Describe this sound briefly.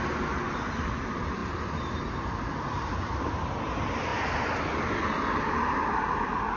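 Road traffic noise.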